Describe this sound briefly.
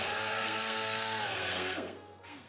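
Electric angle grinder with an abrasive disc grinding down welds on steel tubing: a harsh grinding hiss over the motor's whine.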